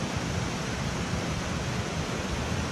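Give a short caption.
Steady rush of water pouring through a dam's spillway gates.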